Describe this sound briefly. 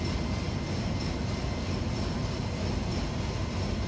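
Loud, steady engine-room machinery noise: continuous running of heavy marine machinery, with a few faint steady high tones over it, unchanging throughout.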